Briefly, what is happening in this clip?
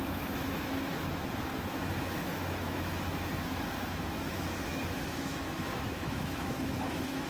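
Volvo EC350 excavator's diesel engine and hydraulics running steadily under load while it digs and loads dirt, with a few short sharp knocks.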